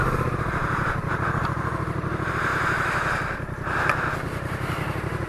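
Motorcycle engine running at low revs under load, a steady, even chug as the bike pulls up a steep dirt hill.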